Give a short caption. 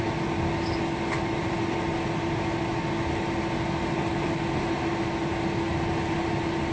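Steady jet airliner cabin hum while taxiing, the engines at low taxi power with the cabin air system, carrying a constant low tone.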